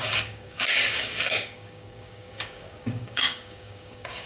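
A kitchen knife slicing through an unpeeled apple on a plate: about five separate short cuts, in two clusters.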